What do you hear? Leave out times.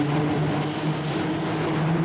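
Kobe subway Kaigan Line linear-motor train running.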